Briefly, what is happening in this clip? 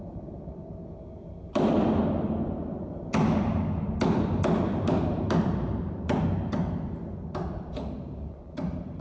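Grand piano struck hard in loud, isolated chords.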